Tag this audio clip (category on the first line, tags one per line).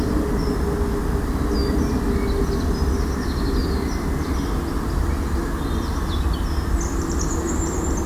Soundscapes > Nature
alice-holt-forest
natural-soundscape
nature
phenological-recording